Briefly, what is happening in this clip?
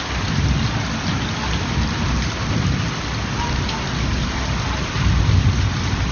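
Steady rain falling on garden foliage and lawn, a continuous even hiss.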